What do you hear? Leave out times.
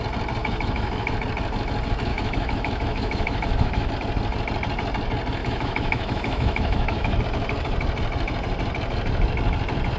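Two-wheel power tiller's single-cylinder diesel engine running steadily with an even, rapid chug as the tiller is driven slowly along.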